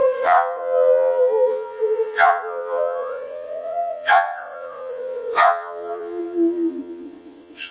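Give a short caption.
A siren wailing, its pitch slowly rising and falling.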